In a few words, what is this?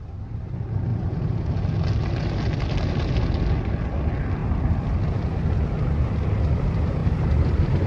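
car wash brushes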